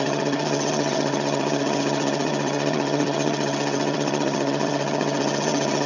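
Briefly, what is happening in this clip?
Super 8 film projector running: a steady, rapid mechanical clatter of the film transport over a constant motor hum.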